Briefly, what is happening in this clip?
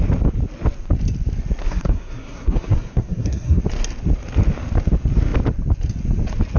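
Wind buffeting the action-camera microphone over the running noise of a Canyon Spectral full-suspension mountain bike descending a loose gravel trail at speed, with frequent sharp rattles and knocks from the bike as it rolls over stones and bumps.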